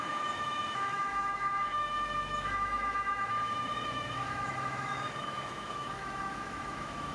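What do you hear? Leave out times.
Fire engine siren sounding as the truck sets off: two slow rising-and-falling wails.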